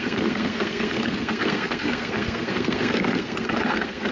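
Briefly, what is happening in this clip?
Mountain bike rolling downhill on a dry dirt singletrack.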